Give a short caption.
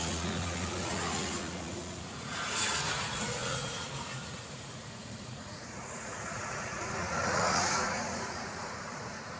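Street traffic of motor scooters and cars passing close by, each pass swelling and fading.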